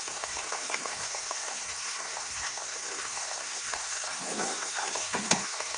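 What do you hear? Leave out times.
Batter-coated banana fritters deep-frying in hot oil with a steady sizzle.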